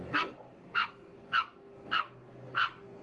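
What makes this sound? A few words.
dog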